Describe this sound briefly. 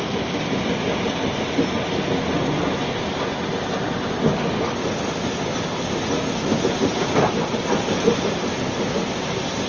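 Diesel heavy machinery running with a steady rattling clatter: first a Hitachi Zaxis 210F excavator.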